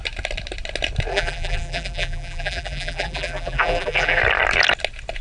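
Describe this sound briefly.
Underwater sound of exhaled air bubbles rushing past the camera's microphone.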